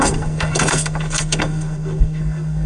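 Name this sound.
car keys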